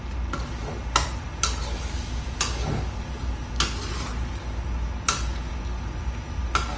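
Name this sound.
spatula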